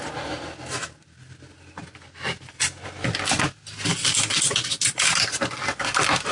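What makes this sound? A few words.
paper pages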